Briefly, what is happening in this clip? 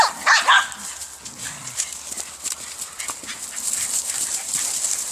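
Poodles barking at play: single sharp barks and quick runs of several, scattered through.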